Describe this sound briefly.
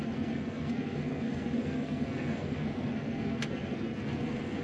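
John Deere combine running steadily while cutting soybeans, heard from inside the cab as an even engine and threshing drone with a steady hum.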